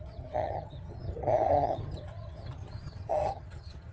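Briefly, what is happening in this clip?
Caged Eurasian collared doves cooing over and over in short repeated phrases.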